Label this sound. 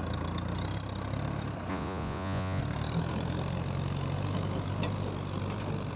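tractor engine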